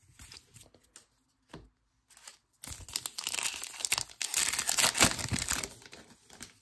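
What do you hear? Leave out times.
Baseball card pack wrappers being torn open and crinkled, in two loud stretches.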